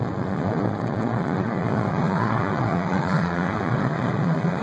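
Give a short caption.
Steady noise inside a car driving on a wet road in rain: tyre hiss and spray over a low engine hum.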